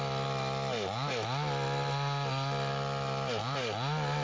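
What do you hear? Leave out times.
New West 628 two-stroke chainsaw at full throttle cutting through a weathered hardwood log.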